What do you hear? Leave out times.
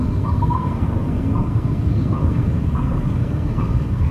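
Birds calling in the background: runs of quick notes and a few drawn-out whistles, with short higher curving notes now and then, over a steady low rumble.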